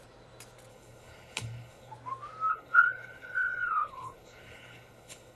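A person whistling one note that slides up, holds, and slides back down, lasting about two seconds. Light clicks of trading cards being handled come and go around it, with a sharper snap just before the whistle.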